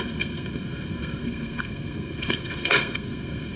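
Tarot cards being handled and shuffled: faint rustles and soft taps, with one sharp card snap about two and a half seconds in.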